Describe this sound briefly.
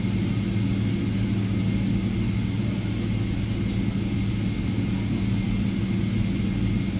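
Steady cabin hum inside a Boeing 777-300ER as it taxis, its GE90 engines running low with a faint steady high whine over the drone.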